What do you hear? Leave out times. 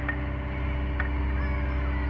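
Sany SY50U mini excavator's diesel engine running steadily, heard from inside the cab.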